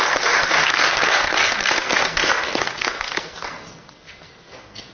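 Audience applauding, a dense patter of clapping that thins out and fades away about four seconds in.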